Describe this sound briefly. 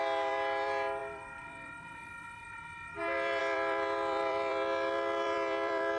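Diesel locomotive horn on the lead unit of a Union Pacific freight, a GP15AC, blowing a multi-note chord in four long blasts with the third shorter, the long-long-short-long pattern sounded for a grade crossing. After the last blast the passing freight cars take over.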